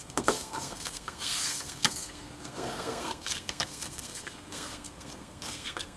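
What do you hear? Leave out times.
A sheet of origami paper being folded and pressed flat by hand: irregular rustling and rubbing of paper against paper and the table, with a few sharp clicks.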